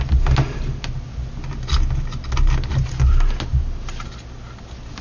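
Scattered light clicks and knocks from a small plastic-and-aluminium LED lamp fixture being picked up and handled on a work surface, dying down near the end.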